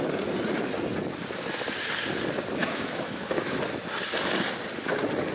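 Dog sled moving over snow: a steady hiss and scrape of the runners, with wind buffeting the microphone and a few louder swishes.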